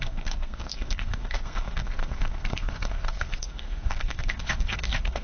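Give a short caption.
Close-up eating sounds: chewing and crunching with many small, irregular clicks and taps throughout.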